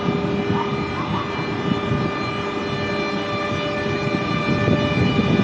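BLS Cargo Re 485 and Re 465 electric locomotives hauling a freight train at low speed: a steady electric traction whine of several held tones over the rumble of the wheels, the rumble growing louder near the end as the train draws closer.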